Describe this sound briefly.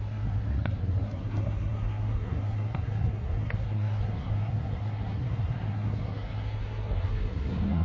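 Steady low rumble of road traffic or a running vehicle engine, with outdoor noise and a few faint clicks.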